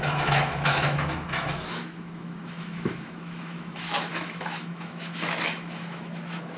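Clicks and knocks of hand tools and the oil drain plug being handled as the drain plug, fitted with a new crush washer, is put back into the oil pan. The clicks come thickest in the first two seconds, then singly twice more, over a steady low hum.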